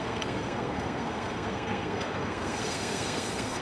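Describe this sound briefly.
Passenger train, pulled by an Alco RS11 diesel locomotive, crossing a steel deck-truss bridge: a steady noise of the train rolling on the rails.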